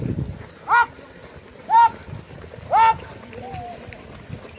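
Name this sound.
war cry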